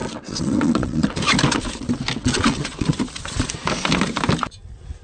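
Cardboard box of Cat6 network cable being handled and opened, with the coiled cable pulled and shifted inside. It makes a dense run of rustling, scraping and knocks that stops about four and a half seconds in.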